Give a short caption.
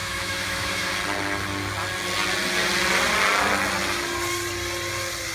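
Three-bladed SAB Goblin Urukay electric RC helicopter in flight.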